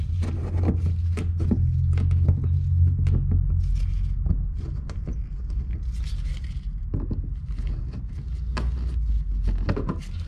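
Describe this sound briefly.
Plastic push clips being pried out of a 2015 Kia Optima's front wheel-well liner with a small screwdriver: scattered clicks, taps and scrapes of plastic and metal over a steady low hum.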